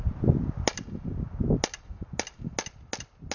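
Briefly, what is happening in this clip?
BB gun shots.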